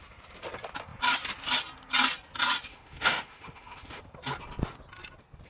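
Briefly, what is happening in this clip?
Shovel scraping and scooping through gravel and rubble: about ten short, irregular scrapes.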